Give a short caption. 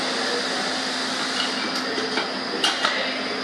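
Steady factory hum and machinery noise.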